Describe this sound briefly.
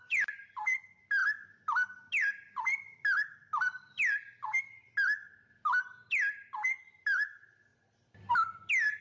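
Straw-headed bulbul (cucak rowo) recording.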